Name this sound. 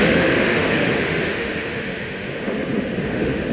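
wind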